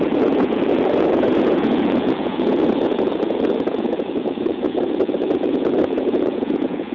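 Small RC toy helicopter's electric motor and rotor blades buzzing loudly close to the microphone, falling back near the end as it moves away.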